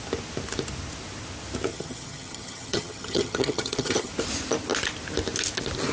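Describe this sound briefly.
Watchmaker's tweezers clicking and tapping on a Citizen 8100A chronograph movement and its holder while small parts are lifted off, with light handling rustle.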